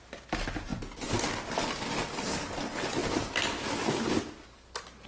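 Crinkling and rustling of crumpled packing paper and bags as a hand digs through a cardboard box, stopping about a second before the end.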